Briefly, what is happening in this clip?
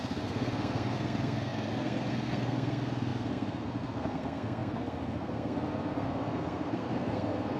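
Town-square street ambience with road traffic: a steady wash of noise.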